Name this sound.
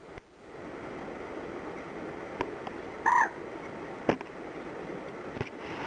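animal calls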